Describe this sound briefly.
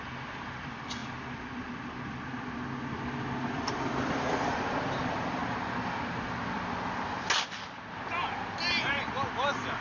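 A single sharp, loud bang as a driver strikes an exploding trick golf ball on the tee, the ball going off like a cannon shot.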